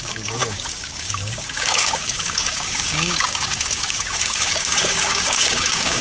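Many fish thrashing at the water's surface, crowded together inside a gill net: a dense patter of small splashes that grows louder from about one and a half seconds in.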